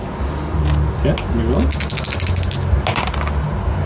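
Six-sided dice clicking on the gaming table and against each other as they are handled and rolled. There is a quick flurry of small clicks about two seconds in and two sharp, louder clicks about three seconds in.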